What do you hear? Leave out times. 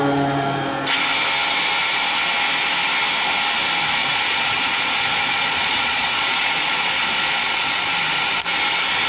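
Metal lathe turning a metal bar, the tool taking cuts with a loud hissing cutting noise.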